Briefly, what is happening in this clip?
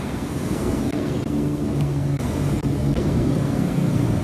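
Steady low rumble of surf and wind on the microphone.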